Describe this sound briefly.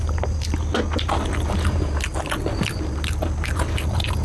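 Close-miked eating sounds.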